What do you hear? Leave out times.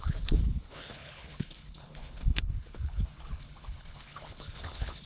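Baitcasting rod and reel being handled and wound while fishing from a boat.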